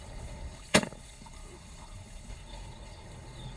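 One sharp chop about a second in, a cleaver striking beef on a thick wooden chopping block, over a low steady rumble.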